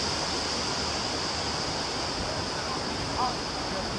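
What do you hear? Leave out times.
Steady outdoor background hiss.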